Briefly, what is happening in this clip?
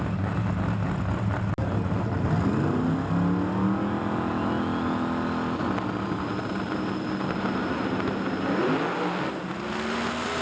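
Drag-racing car engines revving with rising pitch as they stage.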